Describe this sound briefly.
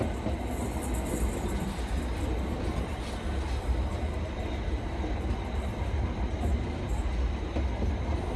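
Narrow-gauge train running along the track: a steady low rumble with wheel clatter on the rails.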